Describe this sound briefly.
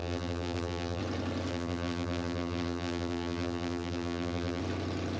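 Drag-race car engine holding a steady speed.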